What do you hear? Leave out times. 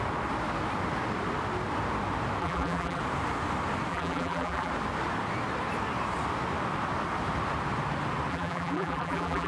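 Steady roar of airliner jet engines.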